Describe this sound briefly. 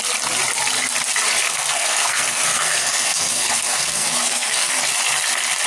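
Hot oil sizzling as butterflied milkfish (bangus) fries in a pan.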